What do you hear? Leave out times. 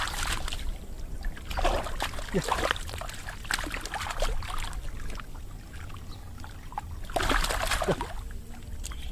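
Shallow muddy water splashing and sloshing in several separate bursts as a man wades through a puddle and gropes with his hands under the water for fish. A steady low rumble runs underneath.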